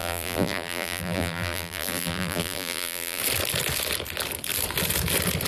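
Candy packaging crinkling and rustling as it is opened by hand, with a loud sudden burst of rustling about two seconds in.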